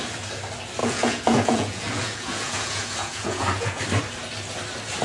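Washing soda powder being shaken from its cardboard box into a barrel of water, with small knocks and light sloshing. A low hum runs underneath.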